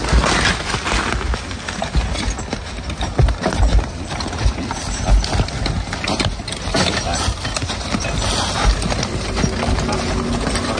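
Belgian draft horses walking, with irregular clops and knocks of their hooves.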